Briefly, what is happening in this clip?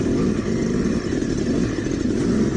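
Yamaha YZ250 dirt bike engine on board, revving up and down repeatedly as the bike is ridden hard around a motocross track.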